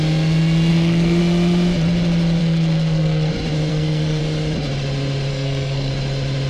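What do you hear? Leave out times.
BMW S1000XR inline-four motorcycle engine under way, recorded on board.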